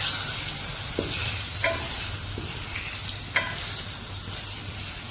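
Chicken and spices sizzling in hot oil in an aluminium kadhai as they are stirred with a wooden spatula, with a few faint scrapes of the spatula on the pan. The sizzle slowly grows quieter.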